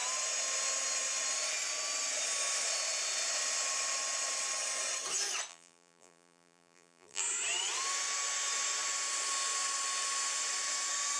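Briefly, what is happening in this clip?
Cordless drill running in two long bursts as it bores a pilot hole into an aluminum bung on an aluminum radiator pipe, its steady whine dipping in pitch as the bit bites.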